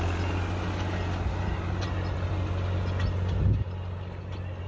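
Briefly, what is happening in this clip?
Farm tractor's diesel engine running steadily under load while pulling a cultivator through dry ground.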